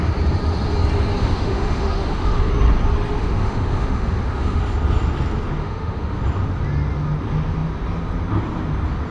Gr. Steinstr / Gr. Ulrichstr., Halle (Saale), Deutschland - tram traffic triangle
Sunday evening, a traffic triangle, almost no cars, but many trams passing-by, pedestrians in between.
(Sony PCM D50, Primo EM172)
23 October 2016, 18:25